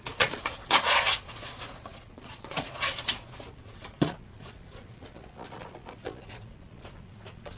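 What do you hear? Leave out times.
Off-camera handling noises: scattered rustling and clicking with a few sharp knocks.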